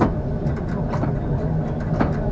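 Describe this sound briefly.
Metro train heard from its driver's cab, rolling slowly: a steady low rumble with a few sharp clicks scattered through it.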